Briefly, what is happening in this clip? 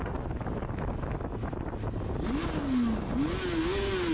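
Wind rush and road noise on a motorcycle helmet camera at speed. After a cut, an engine is revved several times, its pitch rising and falling.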